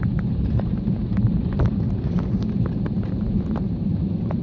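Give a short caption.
Airliner cabin noise during touchdown and landing roll: a loud, steady low rumble from the wheels and engines.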